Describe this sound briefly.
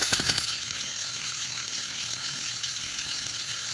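Battery-powered Plarail toy trains running on plastic track: the small gear motors make a rattling, clicking whir, broken by a couple of sudden cuts.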